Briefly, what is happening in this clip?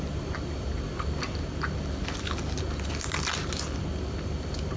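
Close eating sounds: chewing fried tilapia and crisp lettuce.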